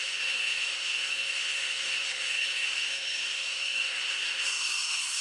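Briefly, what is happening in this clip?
Table saw running with its blade spinning, a steady whine.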